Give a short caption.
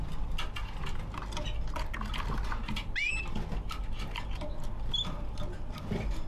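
Caged canaries calling and fluttering.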